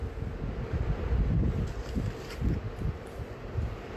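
Wind buffeting a phone's microphone, a low irregular rumble, with bumps from the phone being handled and steadied.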